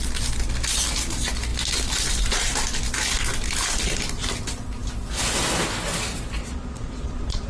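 Foil wrapper of a Topps Pristine baseball card pack crinkling and tearing as it is peeled open by hand, in irregular crackles.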